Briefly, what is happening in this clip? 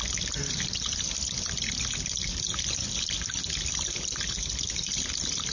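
Water trickling, with many small irregular drips and splashes over a low steady rumble.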